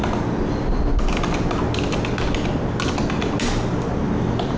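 Typing on a computer keyboard: irregular key clicks, a few scattered at first, then a quick run of keystrokes through the middle, thinning out again near the end.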